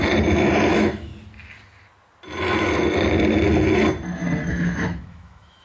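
Hand file rasping across the edge of a steel axe head clamped in a vise: three long strokes, each a second or more, with short pauses between.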